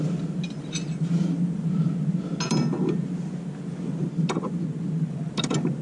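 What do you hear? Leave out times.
Scattered metallic clinks and taps of tools on metal.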